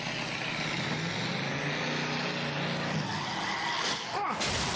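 A stretch limousine's engine revving hard under full throttle, its pitch climbing for about two seconds and then falling away, with the tyres squealing and skidding. A sudden loud rush of noise comes near the end.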